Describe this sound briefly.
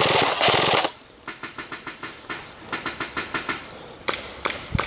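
Airsoft M4 rifle firing short full-auto bursts, five or so.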